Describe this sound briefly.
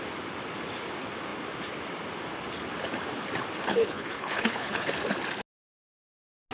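River water rushing steadily over rocks.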